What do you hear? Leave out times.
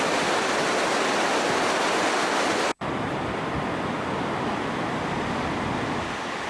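Fast mountain stream rushing over rocks: a steady hiss of water with no rhythm.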